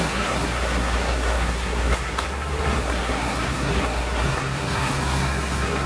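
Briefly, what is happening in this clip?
Low, steady rumble of a motor vehicle engine in street traffic.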